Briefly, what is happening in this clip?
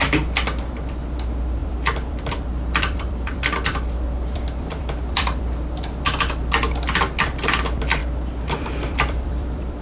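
Computer keyboard keys clacking in irregular clusters of quick presses with short pauses between, over a faint steady hum from a fan.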